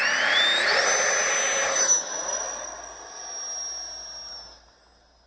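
Electric ducted fan of a 70 mm RC L-39 jet (11-blade fan rotor on a 2100kV motor, 5-cell battery) spooling up with a steeply rising whine for about a second, then a steady high whine that fades away and stops shortly before the end.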